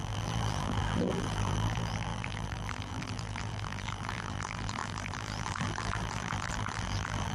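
Outdoor course ambience: a steady low rumble with scattered short chirps and clicks that come thicker in the second half, and a brief low call about half a second in.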